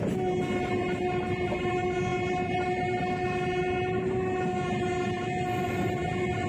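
A train horn sounds a fraction of a second in and is held as one long blast at a steady pitch, over the running noise of the train on the track. The steady pitch fits the Bagh Express's own locomotive sounding as it approaches Barauni station.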